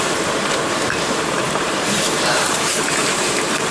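A steady hiss with a few light clicks of glass and metal, and near the end hot tea starts trickling from a samovar's tap into a glass teacup.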